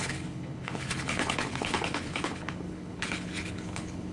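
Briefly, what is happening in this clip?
Bursts of light rustling and quick clicking.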